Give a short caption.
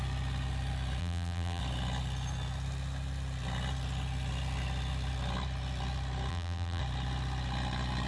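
Small crawler bulldozer's diesel engine running steadily as it pushes dirt.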